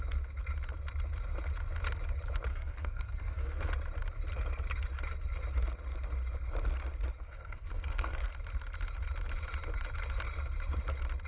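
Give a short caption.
Loud steady rumble of wind and motion on a camera riding a six-dog racing kart, with scattered clicks and rattles from the kart running over the trail.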